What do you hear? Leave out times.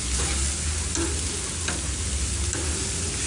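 Striploin steaks sizzling on a hot barbecue grill, with metal tongs clicking against the grate as the steaks are turned over.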